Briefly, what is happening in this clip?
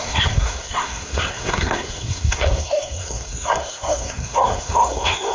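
Dogs barking in scattered bouts.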